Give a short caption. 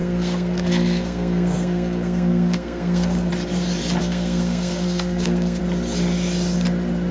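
Pen tip scratching and tapping on a paper card as characters and letters are written: a dense run of short scratches and ticks.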